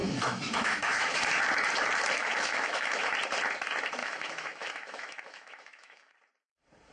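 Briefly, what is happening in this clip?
Audience applauding.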